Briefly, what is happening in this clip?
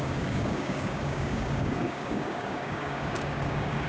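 Amtrak San Joaquins passenger train rolling through a grade crossing.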